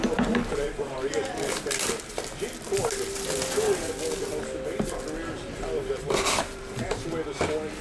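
Glossy basketball trading cards being flipped and slid one over another in the hand and set onto a stack, with soft rustles and a few sharp clicks, under faint background voices.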